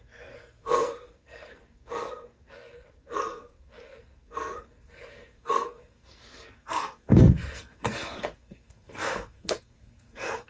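A man breathing hard from exertion during a burpee-and-deadlift workout, with one loud breath about every second and a quarter. About seven seconds in there is a loud, deep thud as he drops down with the 25 lb hex dumbbells onto the floor, and then the hard breathing goes on.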